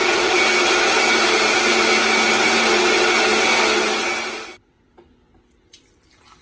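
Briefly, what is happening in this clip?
Countertop electric blender running at full speed, blending bánh xèo batter.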